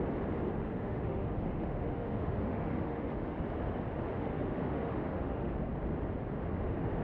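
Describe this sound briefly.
Steady rush of wind over an action camera's microphone during a descent under a ram-air parachute canopy.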